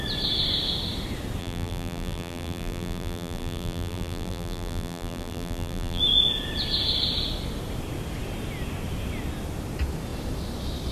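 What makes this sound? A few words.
songbird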